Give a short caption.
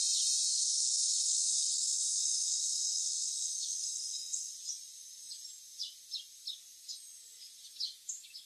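Eerie cry of a Philippine cicada species.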